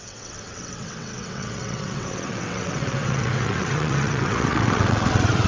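Motorbike engine running as the bike approaches, getting steadily louder. A steady high chirring goes on in the background.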